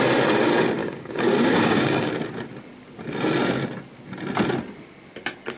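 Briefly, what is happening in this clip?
A model railway diesel locomotive's motor and wheels whirring along sectional track with its coaches.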